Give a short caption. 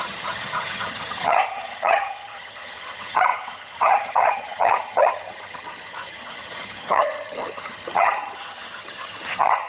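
A dog barking repeatedly in short runs of two to five quick barks.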